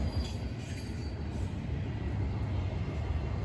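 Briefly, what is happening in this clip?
Freight train's intermodal container cars rolling past close by: a steady rumble of steel wheels on rail, with brief wheel squeals and clicks over the rail joints.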